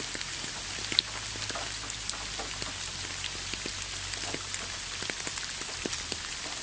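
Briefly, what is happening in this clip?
Steady autumn rain falling, a continuous hiss with many large drops tapping separately close by.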